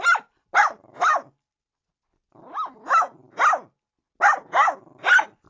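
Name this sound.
dog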